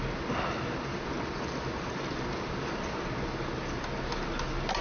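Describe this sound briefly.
Steady hiss and low hum of a fan running beside an electric lead-melting pot.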